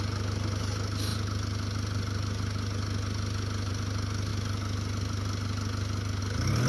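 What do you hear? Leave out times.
BAW Fenix dump truck's diesel engine idling steadily.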